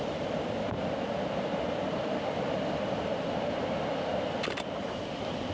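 Steady rush of water from a waterfall. A faint click comes about a second in and a sharper double click near five seconds.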